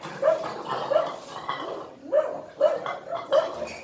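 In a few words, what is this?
dog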